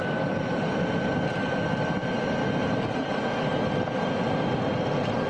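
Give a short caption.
Club Car Precedent golf cart driving at speed.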